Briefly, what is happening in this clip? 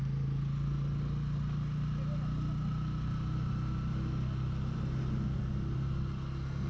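Motorcycle engine running steadily while riding, heard on board the bike.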